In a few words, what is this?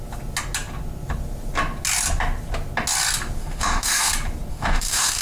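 ratchet wrench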